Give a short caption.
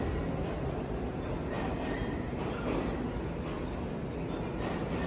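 Subway train running on the rails: a steady loud rumble with a faint high wheel squeal and scattered clacks of wheels over rail joints.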